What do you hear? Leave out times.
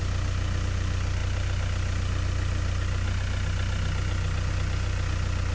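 Mahindra compact tractor's diesel engine running at a steady low note while its front-loader grapple moves a log.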